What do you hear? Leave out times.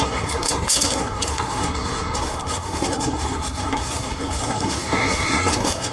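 Pliers clicking against metal as the locknut on an electrical conduit fitting is unscrewed from a condenser's control box.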